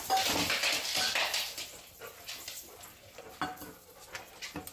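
Dry dog kibble clattering against a stainless steel bowl as it is handled and scooped. A dense rattle runs for about two seconds, then a few scattered clinks follow.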